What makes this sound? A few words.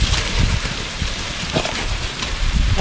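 footsteps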